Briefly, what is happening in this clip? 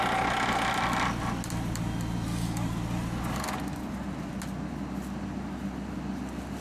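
Excavator engine running steadily with a post-pressing attachment, pushing wooden posts into the ground.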